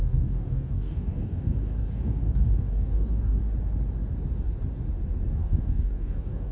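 Steady low rumble of a car on the move, engine and road noise, heard from inside the cabin.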